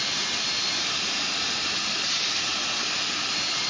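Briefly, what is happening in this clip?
Single-wall corrugated hose extrusion line running: a loud, steady machine rush with a high two-tone whine.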